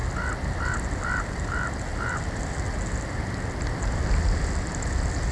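Steady wind rumble and hiss from the snowstorm on the outdoor microphone. Over it, a bird gives six short, even call notes about half a second apart in the first half.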